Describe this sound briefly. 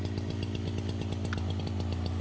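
Husqvarna chainsaw dropping from full revs to a steady idle.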